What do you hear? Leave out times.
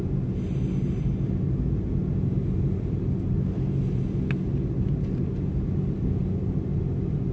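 Steady low rumble inside the cabin of an Airbus A330-300 taxiing: engines at taxi power and the airframe rolling on the taxiway.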